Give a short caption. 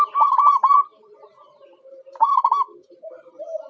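Zebra dove (perkutut) cooing.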